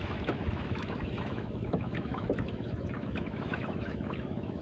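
Small fishing boat's engine running steadily at low trolling speed, with wind on the microphone and a few light knocks.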